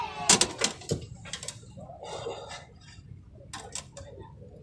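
Fishing rods and reels being handled in their holders: a few scattered sharp clicks and light knocks, about three in the first second and a couple more near the end, with a soft rustle in between.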